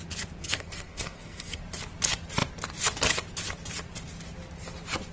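A deck of cards shuffled by hand: a quick run of soft, sharp card clicks that thins out to a few scattered ones after about three and a half seconds.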